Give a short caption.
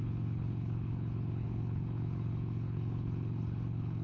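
1996 Harley-Davidson XLH883 Sportster's air-cooled V-twin engine running steadily at cruising speed.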